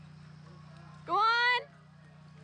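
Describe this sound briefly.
Hoofbeats of a horse galloping a barrel-racing pattern in arena dirt, with scattered spectators' voices over a steady low hum.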